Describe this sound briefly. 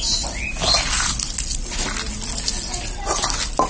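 A bare hand squishing and mashing boiled potatoes with fried onion in a pan for alu bhorta, a soft wet rustle.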